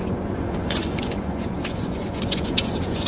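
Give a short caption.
Trading cards being handled and shuffled, giving scattered light clicks and crinkles, over the steady low hum inside a car.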